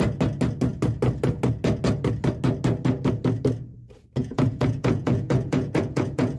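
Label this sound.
hammer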